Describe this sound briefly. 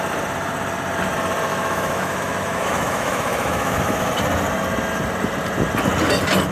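Hydraulic excavator's diesel engine running steadily.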